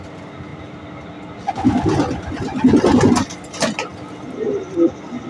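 Racing pigeons cooing in low, pulsing calls. The cooing is louder and busier from about one and a half seconds in, with a few sharp rustles or knocks, then softer coos near the end.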